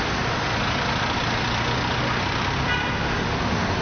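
Steady road traffic noise from cars passing on a city street, with a short horn toot about three seconds in.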